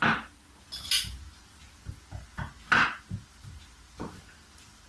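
Kitchen knife cutting squash into small cubes on a wooden cutting board: a handful of irregular knocks of the blade on the board with lighter taps between, the loudest about three seconds in.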